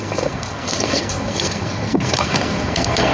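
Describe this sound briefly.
Ratchet strap buckle clicking as it is worked by hand, in scattered, irregular clicks.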